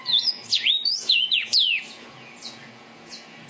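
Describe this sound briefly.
Male vermilion cardinal (cardenal guajiro) singing.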